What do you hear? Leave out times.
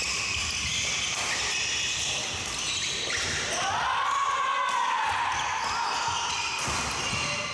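Doubles badminton rally on an indoor wooden court: rackets striking the shuttlecock and shoes squeaking and stamping, with many short knocks. Players' calls and chatter from other courts echo through the large hall.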